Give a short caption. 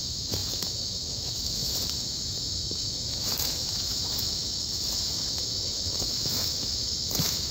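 Steady, faint high-pitched insect chorus, crickets or similar.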